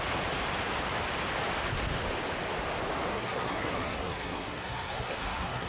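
Ocean surf washing steadily onto a beach, with wind buffeting the microphone and a stronger gust about two seconds in.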